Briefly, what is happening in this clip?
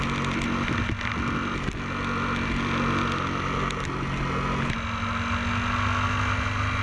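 Motorcycle engine running steadily at road speed under heavy wind rush.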